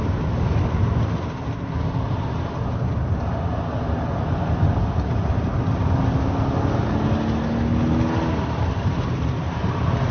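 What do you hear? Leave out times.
BMW X3 xDrive30e plug-in hybrid's turbocharged four-cylinder engine and exhaust under hard acceleration in sport mode, revs rising in several pulls. Steady road and wind noise comes through the open windows.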